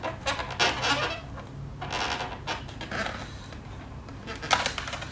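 Permanent marker drawing on an inflated latex modelling balloon: faint, short squeaky scrapes of the felt tip across the rubber, along with the balloon squeaking as it is held.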